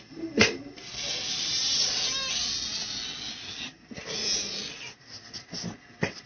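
A domestic cat making small sounds over a steady high hiss, with a sharp click about half a second in and a few softer clicks near the end.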